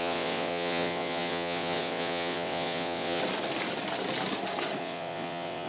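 Pace's Races 1930s horse-racing slot machine running a race: its motor and chain-driven mechanism run with a loud, steady mechanical clatter as the horses advance.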